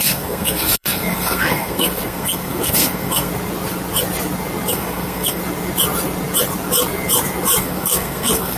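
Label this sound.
pencil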